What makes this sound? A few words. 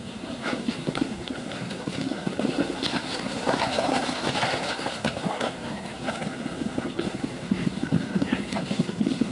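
horse hooves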